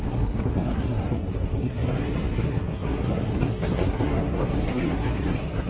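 Passenger train running along the track, heard from an open door of a carriage: a steady rumble with irregular wheel clatter, and wind on the microphone.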